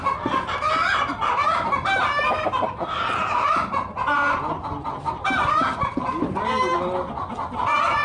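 Chickens clucking, one call after another with no pause.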